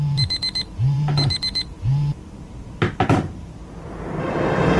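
Smartphone alarm going off: quick sets of four high beeps alternating with the phone's vibration buzzing against the wooden surface, stopping after about two seconds. A few sharp knocks follow as the hand reaches the phone, then a swelling noise near the end.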